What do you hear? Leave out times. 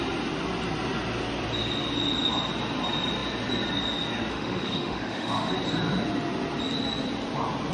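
Train noise on a station platform.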